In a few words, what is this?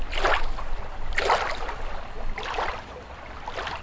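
water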